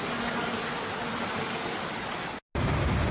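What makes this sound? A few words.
waterfall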